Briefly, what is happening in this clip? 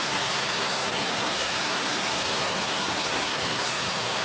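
Steady rain falling: a dense, even hiss with scattered individual drop ticks, growing gradually softer over the stretch.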